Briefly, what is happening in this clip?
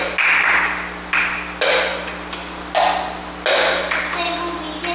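Children clapping and knocking plastic cups on a tiled floor in the cup-game rhythm.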